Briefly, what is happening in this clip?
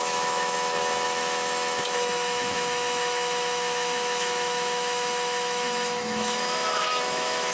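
Recovery truck's hydraulic tilt-and-slide bed in operation, unloading a van: a steady mechanical whine with a few clunks.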